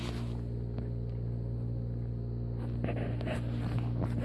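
Steady low electrical hum, with a few faint taps and rustles of movement near the end.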